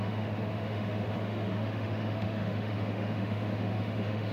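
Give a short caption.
Steady low hum with a constant background hiss that does not change.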